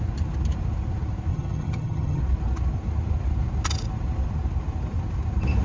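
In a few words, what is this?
voltage tester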